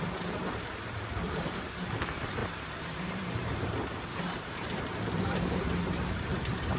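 A moving bus heard from inside the cabin: a steady low engine hum under a constant hiss of road and wind noise. Two short high squeaks come about halfway through and near the end.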